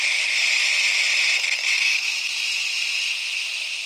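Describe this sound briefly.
High, hissing, insect-like texture of processed forest sound from an electroactive-polymer sound installation.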